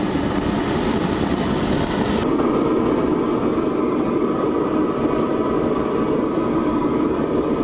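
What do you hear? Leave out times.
Homemade propane forge burner running with a steady rushing of gas and flame as the steel heats back up toward welding heat.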